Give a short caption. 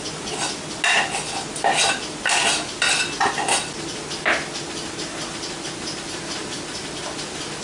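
A microwave oven runs with a steady mains hum.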